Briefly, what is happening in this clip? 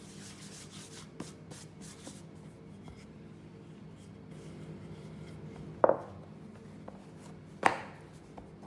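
Wooden rolling pin working folded puff pastry dough on a floured silicone mat.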